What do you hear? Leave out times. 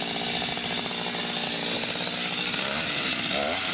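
Two-stroke chainsaw at full throttle cutting through a wooden bridge pile, its engine dipping briefly a few times as it loads up in the wood.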